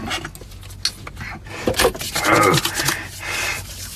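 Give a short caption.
Hands rubbing and wringing together.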